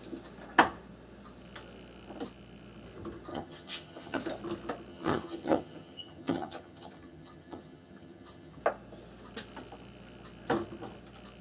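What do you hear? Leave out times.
Scattered metallic clicks and clinks, with a few louder knocks, as cartridges are set in the shell holder of a turret press and a collet-style bullet puller is worked to pull the bullets from crimped rifle rounds.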